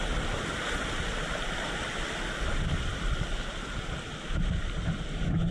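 Steady rush of water at a waterfall, with wind buffeting the microphone in low thumps, the loudest just before the end, where the sound changes abruptly.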